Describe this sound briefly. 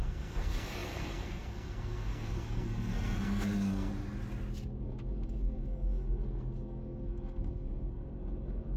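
Inside the cabin of a 2014 Infiniti QX60 on the move: a steady low roar from the drivetrain, with faint whining tones that drift slowly up and down with road speed. It is the noise of the transfer case, which the inspector puts down to it running low on fluid through leaking seals.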